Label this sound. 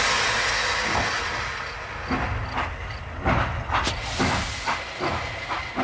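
steam locomotive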